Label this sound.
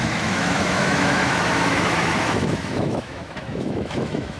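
car engine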